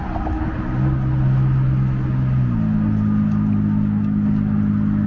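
Motor traffic on the highway lanes beside the bridge walkway: a vehicle engine hum over a steady rumble, rising in pitch just after the start and stepping up again about two and a half seconds in.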